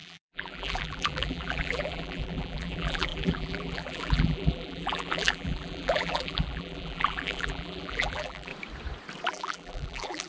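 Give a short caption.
Kayak paddling: irregular splashes and drips of the paddle in the water over a fluctuating low rumble.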